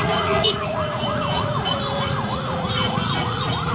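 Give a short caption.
Many sirens yelping and wailing at once, overlapping, over the running of a packed crowd of motorcycles.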